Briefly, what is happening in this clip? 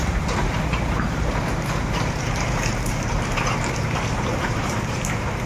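Heavy rain pouring down, with scattered sharp ticks of drops striking hard surfaces, over a low steady hum.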